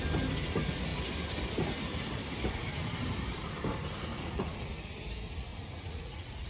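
Furness Railway No. 20 steam locomotive passing close by at low speed, hissing steam, with sharp wheel clacks over the rail joints about once a second. The sound eases off in the last couple of seconds as it moves away.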